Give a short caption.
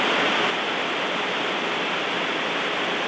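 Steady hiss of an open radio audio feed between transmissions.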